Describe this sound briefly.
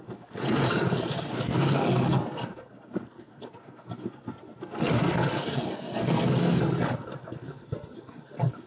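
Benchtop drill press drilling a series of holes in a bracket plate.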